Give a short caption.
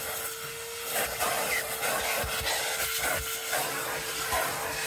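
Vacuum running with a steady whine as its crevice tool scrapes and rubs over car floor carpet, with small clicks and rattles.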